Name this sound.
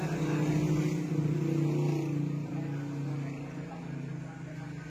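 vehicle engine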